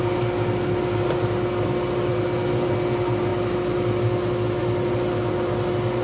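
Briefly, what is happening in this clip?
Wood lathe running steadily with a pen blank spinning between centres.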